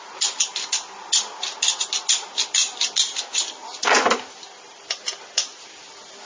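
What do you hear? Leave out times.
Small aluminium parts and hand tools clicking and clinking against each other and the wooden bench top as a model interlocking-frame lever is assembled by hand. There are many quick irregular taps, with three heavier knocks.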